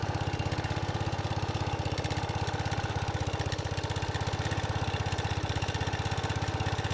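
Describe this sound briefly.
International Harvester Cub Cadet 123 garden tractor's single-cylinder Kohler engine idling steadily, with a fast, even exhaust beat.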